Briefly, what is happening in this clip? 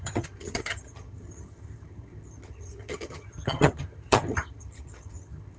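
Light clicks and taps of kitchen utensils against a steel bowl while spices are added, in two clusters.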